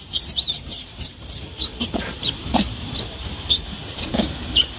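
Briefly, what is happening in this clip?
Outdoor ambience of steady insect chirring, broken by irregular sharp clicks and a few short high chirps.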